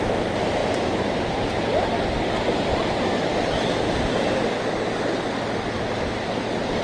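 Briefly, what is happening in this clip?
Small sea waves washing steadily onto the beach, a continuous surf wash with no single loud breaker standing out.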